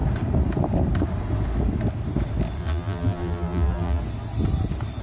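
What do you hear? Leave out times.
Small clicks and rubbing as a flexible plastic tube is pushed onto a fitting on a PVC pipe, over a steady low rumble.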